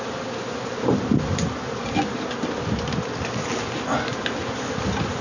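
A honeybee colony buzzing steadily as its storm-shutter cover is taken away. A couple of louder knocks sound about a second in.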